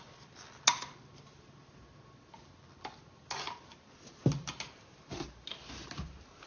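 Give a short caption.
Handling noise of a painted stretched canvas being tilted, set down and shifted on a pad-covered table. Irregular rubbing and scraping from the frame and gloved hands, with several sharp knocks.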